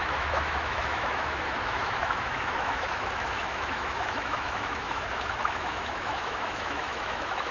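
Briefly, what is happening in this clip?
Steady, even outdoor rushing noise with a low rumble underneath and a few faint clicks.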